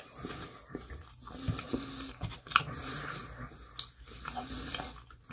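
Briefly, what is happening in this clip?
A person biting into a slice of thick-crust pizza and chewing it, with irregular soft crunches and wet mouth clicks.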